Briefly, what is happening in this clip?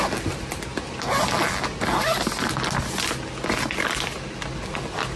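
Rustling and handling noises from bundles of cotton blouse pieces being shown, coming in irregular short bursts with a few sharp clicks.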